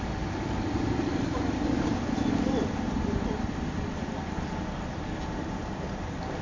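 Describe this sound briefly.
Urban street ambience: a steady wash of road traffic noise with indistinct voices of people around.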